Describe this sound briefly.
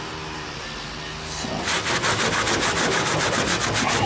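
Microfiber cloth with Quick-Glo polish scrubbed rapidly back and forth over aluminium diamond-plate, a fast rhythmic rubbing as oxidation is polished off the metal.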